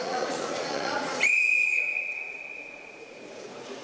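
Referee's whistle blown once, a single long high blast starting sharply about one and a half seconds in and fading away over the next two seconds, stopping the wrestling on the mat. Before it, indistinct voices and hall noise.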